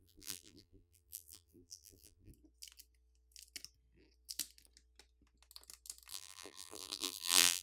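Smartphone battery being peeled off its adhesive with a pull tab: scattered small crackles and clicks, then a longer crackling tear from about six seconds in that is loudest near the end.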